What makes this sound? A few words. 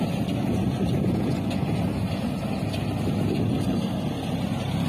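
tractor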